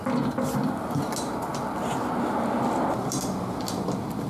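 A tyre pressure sensor being worked out past the tyre bead by hand: a few sharp clicks and knocks in the first second, then a steady rubbing and scraping of rubber against the sensor, which eases off about three seconds in.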